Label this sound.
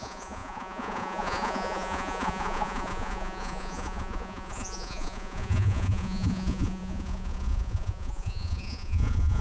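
birds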